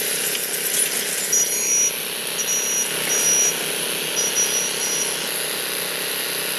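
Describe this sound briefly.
Hyundai Robex 215L crawler excavator's diesel engine running steadily under work, with metallic rattling and clanking from the machine as it travels and digs.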